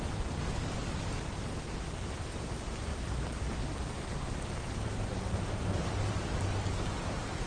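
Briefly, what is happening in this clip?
Steady heavy rain of a thunderstorm falling on hard surfaces.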